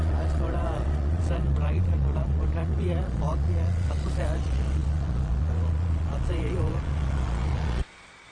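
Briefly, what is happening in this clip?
Loud road traffic and vehicle noise.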